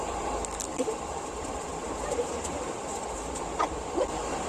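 Steady background hiss and low rumble, with a few faint clicks and small faint whistle-like glides.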